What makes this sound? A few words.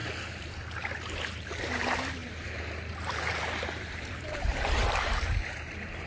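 lake waves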